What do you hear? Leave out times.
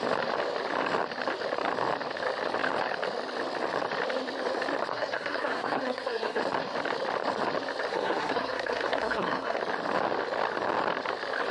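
Plarail toy train's small battery motor running and its plastic wheels rolling along plastic track, heard from a camera riding on the train, with frequent irregular clicks as it passes over the track joints.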